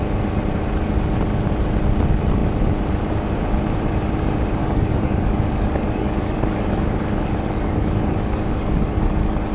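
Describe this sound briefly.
Helicopter engine and rotor noise, steady and loud, heard from on board.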